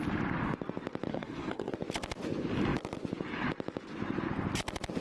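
M249 light machine gun firing a string of short automatic bursts, roughly one burst a second, each a quick rattle of a few rounds at about thirteen shots a second.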